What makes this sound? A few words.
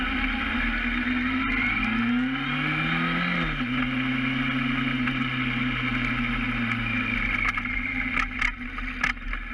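motorcycle engine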